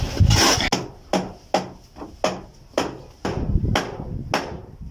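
Hammer driving nails into wood with steady blows, about two a second, each strike ringing briefly. A single heavier thud comes about half a second in, before the run of blows.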